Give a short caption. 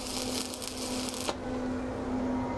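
Welding arc crackling and hissing during an overhead capping pass on plate.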